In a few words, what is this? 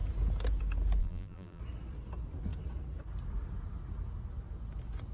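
cable connectors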